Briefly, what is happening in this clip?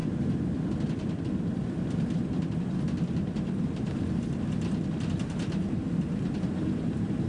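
Cabin noise of a Boeing 767-300 airliner rolling out on the runway after touchdown, ground spoilers up: a steady, loud low rumble from the engines and wheels.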